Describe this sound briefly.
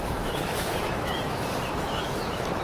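Outdoor riverbank ambience: a steady rustle of wind and grass with faint bird chirps and a few soft steps through tall grass.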